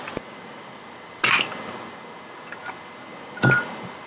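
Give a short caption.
Zippo lighter's hinged metal lid being popped open and snapped shut in one-handed tricks.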